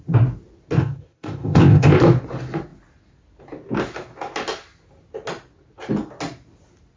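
Plastic embroidery hoop of a CNY E900 embroidery machine being unclipped and lifted off the embroidery unit's carriage arm: a run of irregular plastic knocks and clicks, the loudest clatter about one and a half seconds in, then a few lighter knocks.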